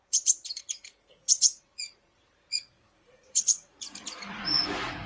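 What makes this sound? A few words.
sunbird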